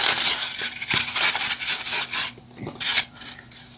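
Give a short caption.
A small blade cutting and scraping through dry floral foam, in repeated bouts of scratchy, crunching rasping separated by short pauses.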